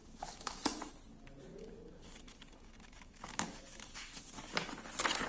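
Paper instruction booklet rustling and crinkling as it is handled, with a few light clicks, then a longer rustle near the end as a page is turned.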